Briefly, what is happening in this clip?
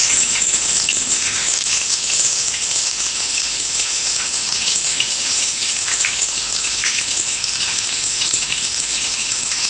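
A masala-coated pomfret (avoli) frying in a pan of hot oil: a steady sizzle with fine crackles and pops.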